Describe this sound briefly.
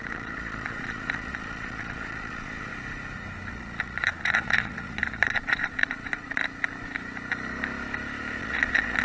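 Yamaha XT660X's single-cylinder four-stroke engine running on a gravel road, its revs rising and falling with the throttle.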